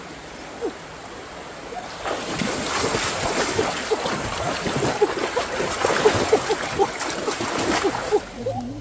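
Water splashing and gurgling, starting about two seconds in and easing off near the end, over a faint steady hiss.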